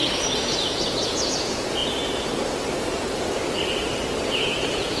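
Birds singing, with quick high chirps and short whistles in the first two seconds and again near the end, over a steady rush of flowing stream water.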